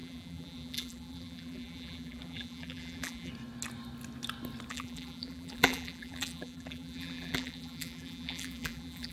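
Close-miked chewing of soft food (pork roast and mashed potatoes), with scattered small mouth and fork clicks; the sharpest click comes about five and a half seconds in. A steady low hum runs underneath.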